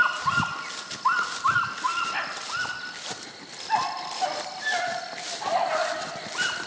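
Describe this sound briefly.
A pack of rabbit-hunting hounds baying on a rabbit's trail: several dogs' voices overlapping in repeated, drawn-out notes, faint throughout.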